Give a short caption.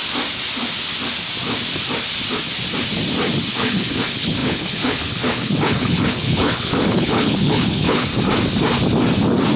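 Steam train heard from an open carriage window while moving: a steady hiss of steam and rushing air.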